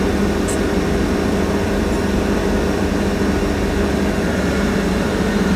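Steady hum of running laboratory equipment, fan or air-conditioning type, with a low even drone over a faint hiss.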